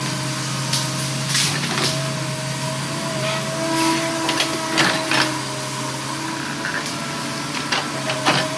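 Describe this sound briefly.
Hitachi Zaxis hydraulic excavator running steadily as it moves logs, a constant engine hum with a wavering whine above it. Several sharp knocks and clunks come and go as the bucket meets the wood.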